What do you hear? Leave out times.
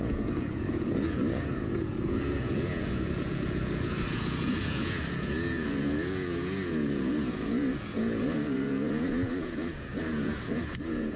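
Yamaha YZ250X two-stroke dirt bike engine being ridden, its pitch rising and falling again and again as the throttle is opened and closed.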